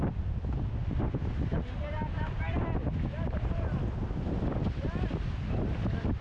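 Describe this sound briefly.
Loud, steady rush of wind buffeting the camera microphone and river water churning around an inflatable raft being paddled through whitewater. A few voices shout now and then over it.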